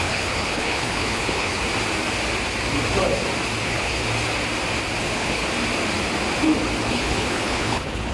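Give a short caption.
Steady rush of flowing water from an underground cave stream, with faint voices now and then.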